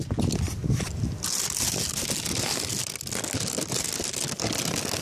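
Handling noise on a phone's microphone: rustling and scraping that turns into a dense, crackly hiss about one and a half seconds in, with a sharp knock at the end.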